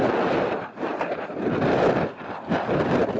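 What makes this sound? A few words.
wind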